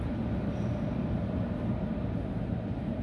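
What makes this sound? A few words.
subway train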